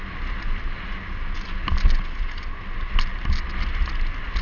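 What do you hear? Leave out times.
Mountain bike riding fast over a rough dirt trail, heard through a bike-mounted GoPro HD Hero: a constant low rumble with frequent sharp knocks and rattles as the bike jolts over bumps.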